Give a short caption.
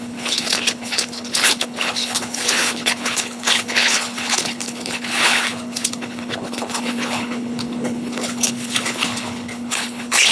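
Irregular rustling and crinkling of paper being handled, over a steady low hum.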